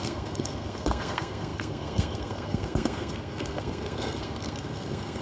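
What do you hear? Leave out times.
A dog licking soup from a plate held close to a microphone.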